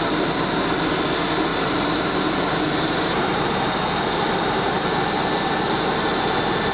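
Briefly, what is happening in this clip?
Heavy vehicle engines and crane hydraulics running under load, with a steady high whine that shifts in pitch now and then. The sound changes abruptly several times, and the last part is a steadier, noisier running sound.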